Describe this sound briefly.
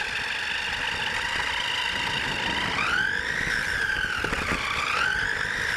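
Radio-controlled racing saloon car's motor running close to the on-board camera with a steady high whine.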